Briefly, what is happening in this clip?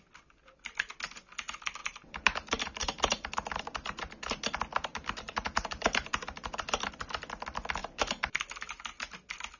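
Fast typing on a mechanical keyboard with clicky Gateron Blue switches, in runs broken by short pauses.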